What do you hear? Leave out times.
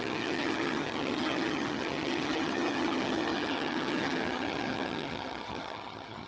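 FS Class E.652 electric locomotive approaching and passing.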